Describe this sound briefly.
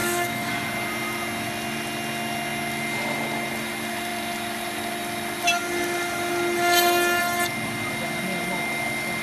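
CNC router spindle milling a hole in a brass plate with a small end mill, a steady machine whine of several held tones over cutting noise.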